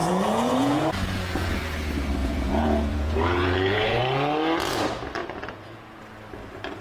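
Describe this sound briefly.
Several Mercedes-AMG cars accelerating hard one after another, each engine revving up and shifting up through the gears.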